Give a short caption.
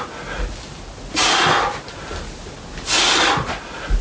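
A man breathing out hard and rhythmically from exertion during fast bodyweight squats and reverse lunges.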